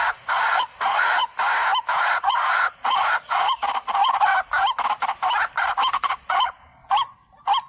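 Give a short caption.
Waterhen calling.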